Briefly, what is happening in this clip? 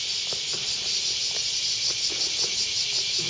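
Cicadas singing in a dense, shrill chorus.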